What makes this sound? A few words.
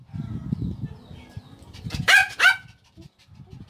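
dog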